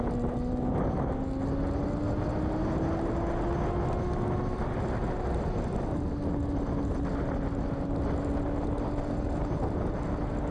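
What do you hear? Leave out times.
Motorcycle engine pulling as the bike gathers highway speed.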